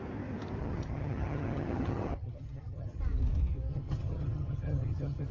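A rush of road traffic noise swelling louder, cut off suddenly about two seconds in, then the steady low rumble of a bus heard from inside, with voices over it.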